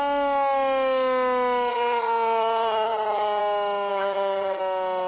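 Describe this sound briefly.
Hand-cranked air-raid siren wailing.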